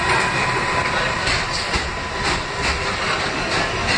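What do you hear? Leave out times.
Steady running noise of a Kawasaki R188 subway car heard from inside the car.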